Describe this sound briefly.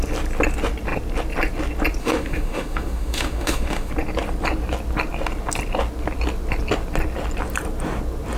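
Close-up crunching and chewing of crisp deep-fried Korean twigim (battered shrimp and vegetable fritters).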